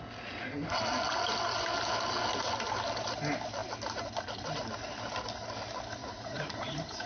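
Keurig single-serve coffee maker brewing, with a steady hum as a stream of coffee pours into a ceramic mug. It starts about half a second in and slowly fades.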